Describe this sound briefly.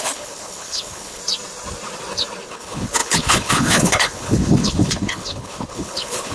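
Insects buzzing.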